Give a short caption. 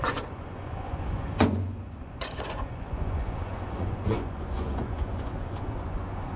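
Nylon cargo straps being handled and rolled up on a flatbed trailer.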